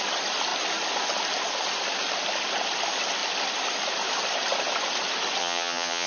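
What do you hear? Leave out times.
A river running steadily: an even rushing noise of flowing water.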